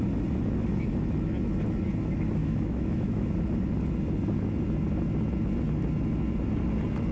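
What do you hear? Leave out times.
Boeing 737-800's CFM56 turbofan engines at takeoff thrust during the takeoff roll, heard inside the cabin: loud, steady engine noise with several steady whining tones above it.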